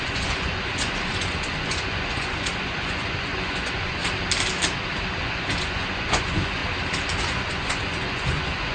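Foil-wrapped trading card packs crinkling and rustling as they are shuffled and dealt into piles on a table, with scattered light clicks and taps. A steady faint hiss lies under it.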